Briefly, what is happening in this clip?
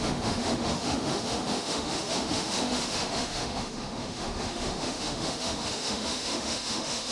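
Tammermatic T700 gantry car wash heard from inside the car's cabin: water jets spraying and running over the roof and windows, muffled by the glass, with a fast, even pulsing throughout.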